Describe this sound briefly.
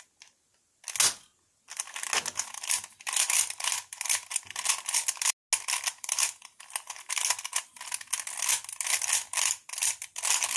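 Plastic 3x3 Rubik's cube being turned by hand.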